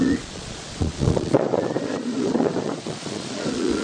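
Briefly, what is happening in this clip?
Bulls bellowing repeatedly in low, drawn-out calls, stirred up by the lingering smell of offal on the ground.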